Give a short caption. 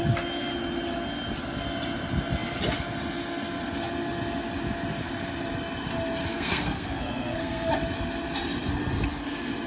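Diesel engine of a JCB backhoe loader running under load while digging and loading mud.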